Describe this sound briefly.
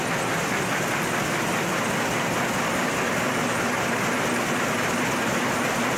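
A 13-metre-wide mono-yarn net making machine running at production speed: a loud, steady mechanical din.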